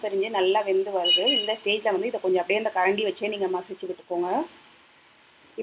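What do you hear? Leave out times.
Speech: a woman talking.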